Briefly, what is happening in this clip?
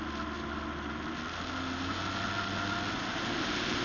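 Model airplane's motor and propeller running steadily, heard from a camera on board with air rushing past.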